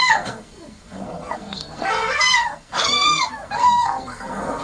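Alaskan Malamute puppies yelping and whining as they play-fight: about four high-pitched squeals, each rising and falling in pitch, one right at the start and three more in quick succession a couple of seconds later.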